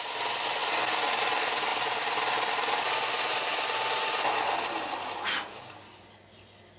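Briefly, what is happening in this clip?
Ryobi bench belt sander grinding a wooden knife-handle blank.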